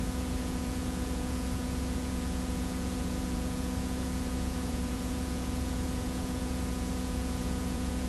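Steady electrical hum with a few constant tones over even hiss, with no other sound: the background noise of a transfer of silent film footage that has no soundtrack.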